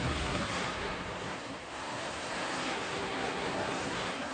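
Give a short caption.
CPR freight train of container cars rolling past close by: a steady rattle and rumble of wheels on rail.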